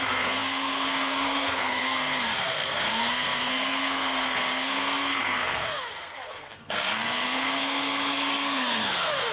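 Handheld electric drill boring into a plastered wall, its motor running at a steady pitch. The motor dips in pitch briefly about two and a half seconds in, winds down and stops about five and a half seconds in, starts again sharply a second later, and winds down again near the end.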